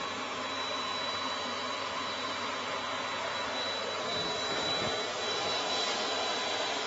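Bee vacuum running steadily: a constant whoosh with a thin high whine, and a few soft knocks about four and a half seconds in.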